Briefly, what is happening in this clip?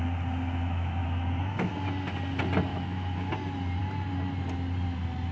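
Heavy diesel engines of a Hyundai 480LC-9S crawler excavator and Caterpillar 740 articulated dump trucks running steadily while the excavator digs and loads sand.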